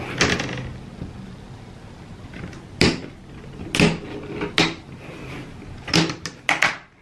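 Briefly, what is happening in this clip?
Plastic snap clips of an Acer Aspire One Cloudbook 11's LCD bezel popping loose one after another as the bezel is pried off the lid by hand.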